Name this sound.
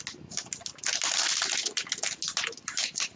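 foil wrapper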